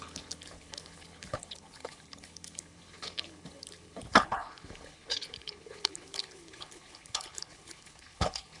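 Hands rubbing marinade into whole raw chickens on a steel tray: scattered wet squelches and slaps of the skin, with sharper slaps about four seconds in and again near the end.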